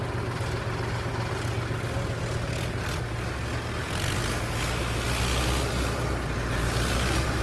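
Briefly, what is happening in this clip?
Diesel farm tractor engines running steadily.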